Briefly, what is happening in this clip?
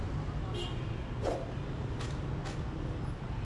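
Busy city-street traffic: a steady rumble of motorbikes and cars.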